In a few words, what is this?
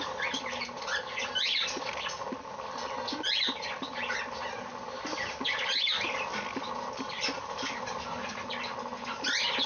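cockatiel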